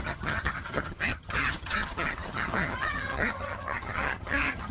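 Flock of domestic ducks and geese calling, many quacks and honks overlapping without pause.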